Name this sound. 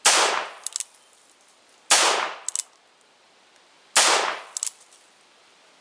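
revolver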